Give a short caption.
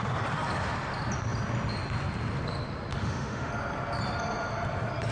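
A ball bouncing and sneakers squeaking in short high chirps on a gym court, over a steady hubbub of players' voices in the hall.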